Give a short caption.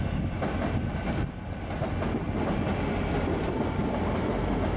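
CSR Zhuzhou electric multiple unit pulling into the station alongside the platform.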